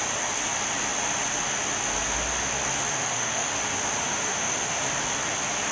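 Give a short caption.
A steady, even hiss with a constant high-pitched whine over it, unchanging throughout.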